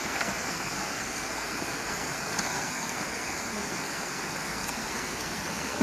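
Steady outdoor background hiss, with a few faint, brief sounds now and then.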